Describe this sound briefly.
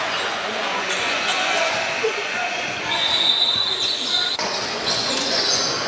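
Echoing gym sound of a basketball game: a basketball bouncing on the hardwood floor amid steady, indistinct crowd chatter, with a few short high-pitched squeaks.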